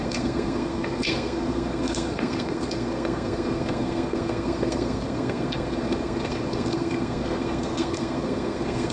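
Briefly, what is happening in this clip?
Close-miked eating sounds: chewing a mouthful of garlic noodles lifted with chopsticks, with scattered small clicks and mouth noises over a steady low hum.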